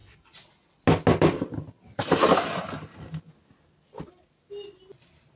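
Miniature plastic toy water dispensers being handled: three quick clicks of hard plastic knocking together about half a second in, then a rustle lasting about a second, then a lighter knock and a short squeak near the end.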